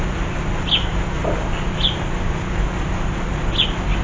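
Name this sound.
bird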